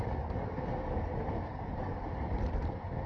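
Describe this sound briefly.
Steady rush of wind and tyre noise from a road bike rolling on asphalt at speed, picked up by a handlebar-mounted action camera.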